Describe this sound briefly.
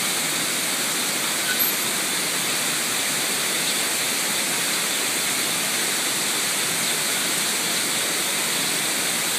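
Steady rushing of a mountain stream's water, an even wash of noise without pauses.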